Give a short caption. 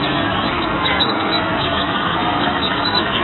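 European bee-eaters calling faintly, short high calls repeated again and again, over a steady outdoor hiss.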